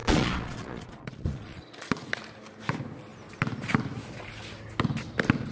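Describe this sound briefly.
Basketball bouncing on an asphalt court as it is dribbled: a string of sharp, irregularly spaced bounces.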